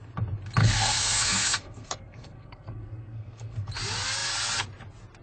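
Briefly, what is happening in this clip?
Clicks and knocks of plastic dash trim being pulled off a 2008 Dodge Avenger's dash.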